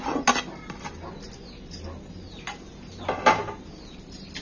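Fried onion slices scraped by hand off a plate into a steel mixer-grinder jar: a few short scrapes and light knocks of the plate rim and jar, spaced irregularly.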